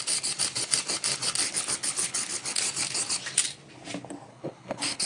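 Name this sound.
spray paint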